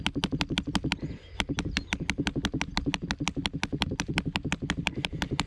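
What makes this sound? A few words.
knife on brick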